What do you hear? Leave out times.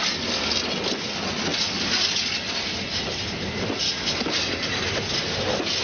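Steel wheels of freight wagons rolling along the rail right beside the microphone, a continuous rumble with many metallic clicks.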